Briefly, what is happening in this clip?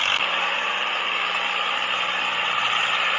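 Small electric motor and gearbox of a homemade toy tractor whirring as it drives.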